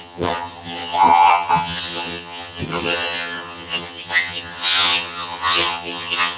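Close-miked eating sounds: chewing and wet mouth smacks, with scattered small clicks as fingers pick food from the platter, and a louder burst about five seconds in.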